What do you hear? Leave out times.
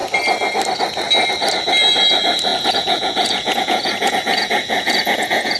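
G-scale model steam locomotive chuffing steadily as its train of log cars rolls past, with the wheels clicking over the rail joints.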